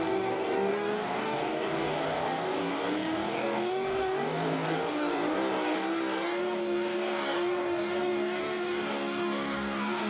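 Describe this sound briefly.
Supercharged engine of a super modified two-wheel-drive pulling truck under full load as it pulls the sled.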